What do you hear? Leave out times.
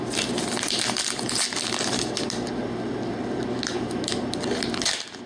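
Foil wrapper of a trading-card pack being torn open and crinkled by hand.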